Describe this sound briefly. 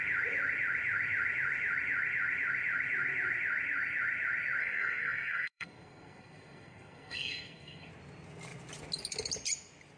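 Birds chirping in a lovebird aviary.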